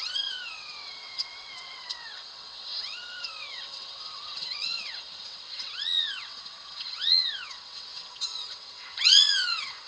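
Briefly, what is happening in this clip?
A cat meowing over and over: about fifteen short meows that each rise and fall in pitch, a handful of them loud.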